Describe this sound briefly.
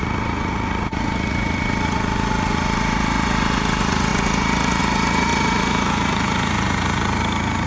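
Powerhouse 2000Wi inverter generator's small overhead-cam engine running steadily and super quiet, now that its camshaft and timing chain are back in place and it has compression again.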